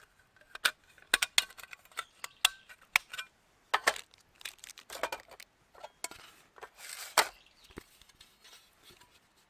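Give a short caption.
Camp cooking handling sounds: dry spaghetti and aluminium mess tins clinking and tapping under the hands.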